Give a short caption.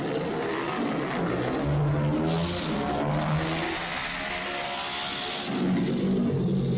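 Small race motorcycles' engines revving hard as they ride past, the pitch rising and falling with throttle and gear changes.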